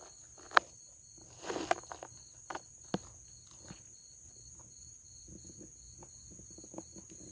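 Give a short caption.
Night insects trilling steadily, with a cricket chirping in an even pulse over them.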